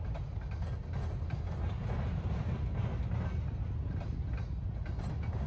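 Freight train of covered hopper cars rolling past: a steady heavy rumble of steel wheels on rail, with repeated sharp clicks and clacks as the wheels cross the track.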